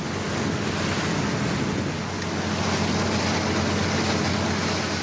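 Steady wind rumbling on the microphone over the wash of sea water, aboard a sailing yacht under way.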